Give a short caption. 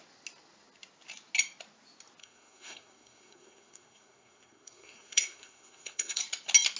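Scattered light metallic clicks and clinks of small parts and hand tools handled on a workbench as a small ID plate and its screws are fitted to a lathe apron.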